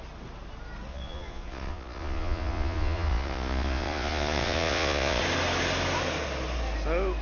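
Articulated city bus pulling away from the stop: its engine rumble swells about one and a half seconds in and climbs in pitch as it accelerates, with a rush of road and engine noise at its peak.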